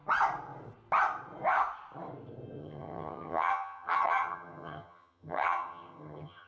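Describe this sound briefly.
Dog barking at the television, about eight short, sharp barks, several coming in quick pairs, with the TV film's soundtrack faint underneath between them.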